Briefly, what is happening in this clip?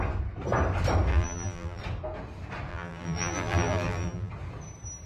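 Sectional garage door rolling open with its opener running: a low rumble with irregular rattles and clanks from the panels on the track, and a faint high squeal now and then.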